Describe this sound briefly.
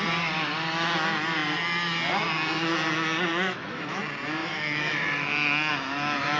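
Several 50cc two-stroke motocross bikes revving hard around the dirt track, their pitch rising and falling as the riders work the throttle.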